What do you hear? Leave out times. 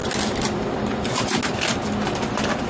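Adhesive tape being pulled off and laid onto a painted canvas.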